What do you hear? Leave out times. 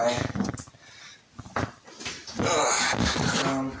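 An indistinct voice in short snatches, with scattered clicks and knocks.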